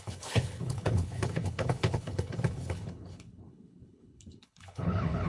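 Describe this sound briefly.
A gasoline engine fuelled with diesel being cranked with the key: a click.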